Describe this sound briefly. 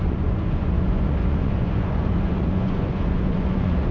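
Triumph Tiger 1200's three-cylinder engine running as the motorcycle rides along, over a constant rush of wind and road noise.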